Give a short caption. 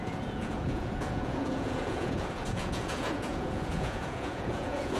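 Freight wagons rolling past slowly, their wheels clattering over rail joints and pointwork with repeated sharp clanks and knocks.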